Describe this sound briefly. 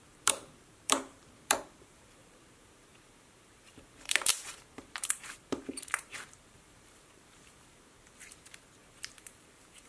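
Thick white slime being squeezed, pressed and stretched by hand, giving off sharp pops and clicks from trapped air, some in quick clusters.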